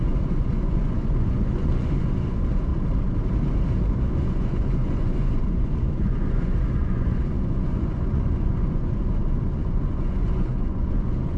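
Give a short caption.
Car driving at highway speed, heard from inside the cabin: a steady, low rumble of road and engine noise.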